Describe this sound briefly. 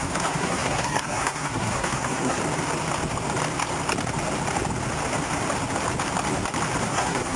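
Steady, loud running noise of a ride aboard a 7¼-inch gauge miniature railway train moving along the line.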